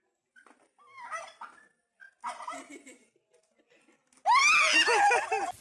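Domestic tom turkey gobbling in a few short bursts. About four and a half seconds in comes a much louder wavering call lasting just over a second.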